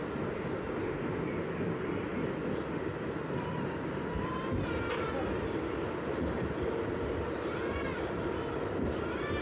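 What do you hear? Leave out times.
Inside an R62A subway car running through a tunnel: a dense, steady rumble of wheels on track that grows slowly louder as the train gathers speed.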